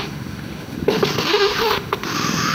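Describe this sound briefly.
Orange tabby cat purring, a faint, low, steady purr while it is stroked. A few gurgles of a person's stomach growling after a meal come through.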